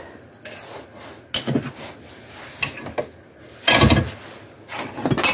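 Small metal hand tools clinking and knocking against a steel bench vise and workbench: a few separate sharp metallic clinks, each ringing briefly, the loudest about four seconds in and another near the end.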